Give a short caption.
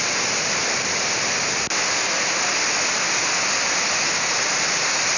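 Floodwater of the Kennebec River rushing as churning whitewater: a steady, even rush of water that holds without a break.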